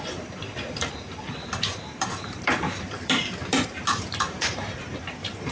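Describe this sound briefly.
People eating noodles and fried chicken.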